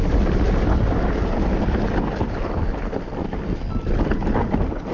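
Mountain bike descending a dry, rocky trail: a steady rushing noise of tyres rolling over stones, full of small knocks and rattles from the bike. It eases off near the end.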